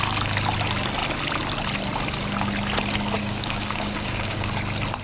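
Water trickling and splashing from the top cup of a tiered garden fountain into its basin, with a steady low hum underneath and one sharp click about five seconds in.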